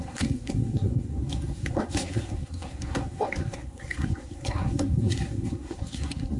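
Sea water lapping and sloshing against a small wooden boat's hull, with scattered drips and light clicks.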